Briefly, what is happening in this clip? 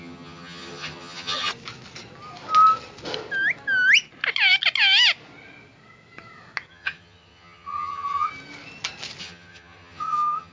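Indian ringneck parakeet whistling.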